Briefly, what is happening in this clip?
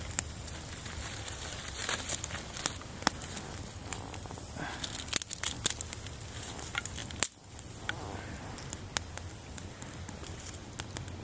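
Small kindling fire of thin twigs in a Dakota fire hole crackling with scattered sharp pops, the damp wood drying out as it burns.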